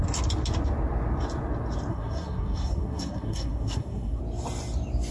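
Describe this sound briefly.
Bolts being threaded in by hand on the inner flange of a new CV axle on a Chevy Silverado: small metallic scrapes and clicks.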